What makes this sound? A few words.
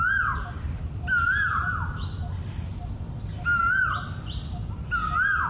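asian koel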